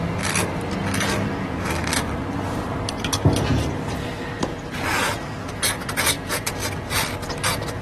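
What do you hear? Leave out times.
A fine brush scratching and dragging ink across textured watercolour paper in many short, light strokes. There are a few louder knocks.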